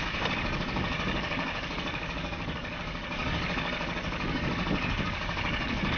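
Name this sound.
outboard motor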